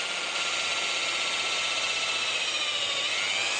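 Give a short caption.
Electric drill running steadily as a large bit countersinks a screw hole in melamine-faced chipboard. The motor note sags and recovers a couple of times as the bit bites.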